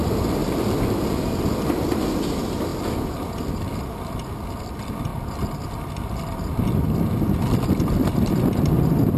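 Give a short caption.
Wind buffeting and road rumble picked up by a handlebar-mounted action camera on a moving bicycle, a steady noise that swells and eases several times.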